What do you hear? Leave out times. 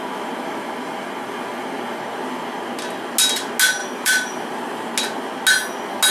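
Hand hammer striking a steel katana blade on an anvil, beveling the blade in its final forging: runs of quick blows, each with a bright metallic ring.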